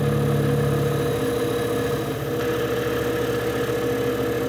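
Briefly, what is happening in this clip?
Bench grinder's motor humming steadily as its wire wheel brushes a steel hand-plane part clean. A scratchy hiss from the wire bristles on the metal swells and fades as the piece is pressed in and moved about.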